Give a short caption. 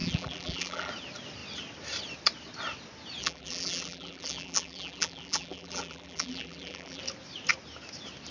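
Chopsticks clicking against a bowl and the sounds of eating, with many sharp clicks throughout.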